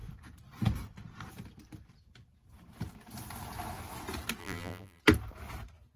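Rotten, water-damaged interior wall paneling being pried and torn off the cabover framing. Sharp cracks at the start and about a second in, a stretch of ripping and crumpling, and a loud knock a little after five seconds. The wood is rotten, so it comes away easily.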